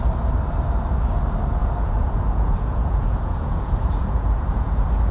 Rain, trains, clangy bells, autumn robin, ravens, stream from the Schöneberger Südgelände nature reserve, Berlin, Germany - Train thumps and crackles
Early morning just after sunrise. A cold and clear Sunday, slightly frosty. The atmosphere is still, the rain has stopped, wildlife is silent, the city very distant. Every two or three minutes the quiet is punctuated by powerful train moving fast. Some seem to leave a trail of harsh sharp crackling in their wake. I've not heard this sound before and don't know what it is - maybe electrical sparks on icy cables.